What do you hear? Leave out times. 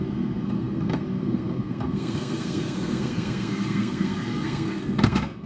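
Power drill driving cab-light screws into rivnuts: two runs of motor whine.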